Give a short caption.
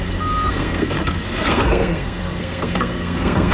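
Hyundai HX220AL excavator's diesel engine running steadily under load.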